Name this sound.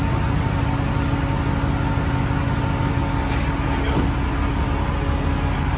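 car engine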